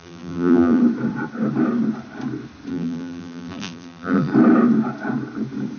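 The MGM logo lion roaring twice, with shorter growls between the roars. It is played back from a VHS tape and heard through a television's speaker.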